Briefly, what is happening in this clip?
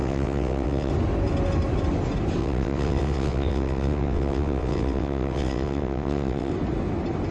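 R188 subway train running on the 7 line, heard from inside the car.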